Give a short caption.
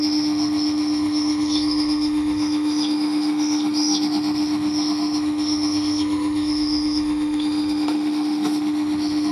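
Baby chicks peeping continuously.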